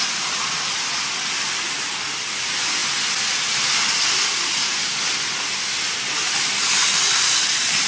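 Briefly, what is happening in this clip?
Plastic stretch film being pulled off hand-held rolls and wrapped around machines.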